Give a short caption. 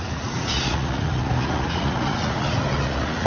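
Road traffic.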